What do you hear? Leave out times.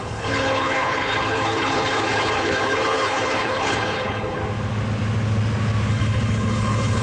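Diesel locomotive horn on an approaching freight train sounding for a grade crossing.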